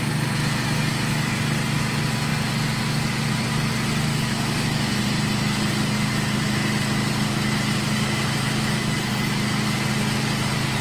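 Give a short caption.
Belt-driven screw-type peanut grinding machine running steadily while grinding peanuts, a constant low mechanical drone.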